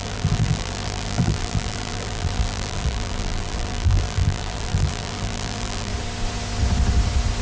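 Irregular muffled thuds of keyboard typing picked up through the desk by the microphone, over a steady electrical hum.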